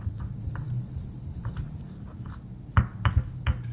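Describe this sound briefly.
Stone pestle grinding shallots and garlic in a stone mortar.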